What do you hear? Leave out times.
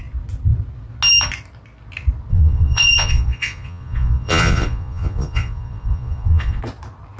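Toy cash register's handheld scanner giving four short high beeps as toy food is scanned, each beep a single identical tone. Light plastic clicks and taps of the toys being handled fall in between.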